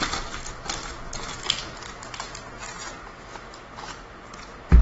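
Plastic trading-card wrappers and sleeves crinkling and rustling as cards are handled, busiest in the first couple of seconds, then a low thump near the end.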